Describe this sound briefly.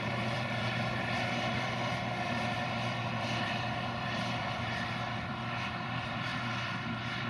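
Case IH 2166 Axial-Flow combine running while harvesting corn: a steady diesel engine drone with a high whine above it, slowly fading as the machine moves away.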